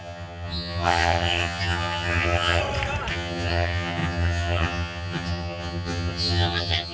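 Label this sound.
sneaker squeak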